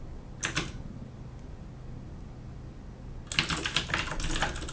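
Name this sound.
computer keyboard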